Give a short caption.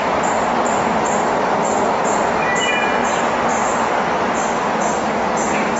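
Outdoor nature ambience.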